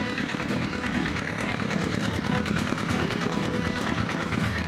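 Zubr 12 hp mototractor's single-cylinder diesel engine running steadily under load as the tractor works through boggy mud, a fast, even knocking beat.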